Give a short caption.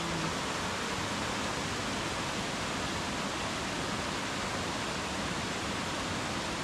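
Small woodland waterfall, water cascading over rocks into a burn.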